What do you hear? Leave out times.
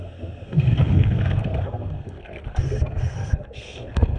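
Scuba regulator breathing underwater: a hissing inhale through the regulator.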